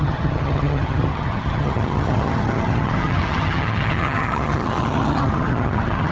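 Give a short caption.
Busy road traffic: several vehicles pass one after another, each swelling and fading, over a steady low rumble.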